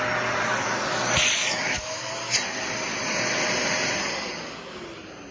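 Dyson Ball Animal 2 upright vacuum cleaner running, with a brief louder rush of suction about a second in and a sharp click a little later. Near the end it fades away with a falling whine as the motor winds down after being switched off.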